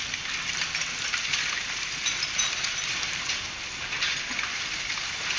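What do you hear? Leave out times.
ReTec bale opener breaking up a bale of refuse-derived fuel, the loosened waste pouring out of its discharge chute in a loud, dense hiss with many small clatters and ticks.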